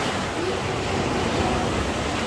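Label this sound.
ocean waves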